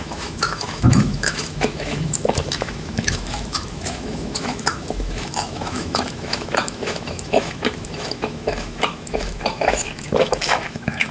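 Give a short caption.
Close-miked ASMR eating: crisp biting and chewing of fresh grass sprouts, a steady run of crunchy snaps.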